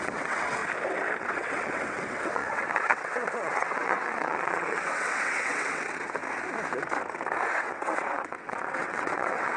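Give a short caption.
Skis sliding and scraping over snow, a steady rushing noise mixed with wind on the microphone.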